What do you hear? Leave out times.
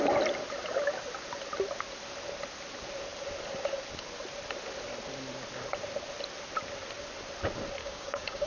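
Muffled underwater sound picked up by a camera submerged in shallow reef water.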